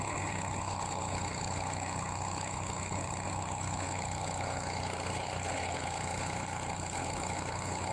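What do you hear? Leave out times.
Small petrol engine on a wheeled frame running steadily at high speed, driving a long shaft to a rotary tiller head whose tines churn through dry soil.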